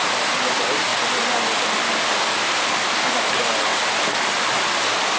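Fast-flowing river water rushing steadily, an even wash of noise with no pauses.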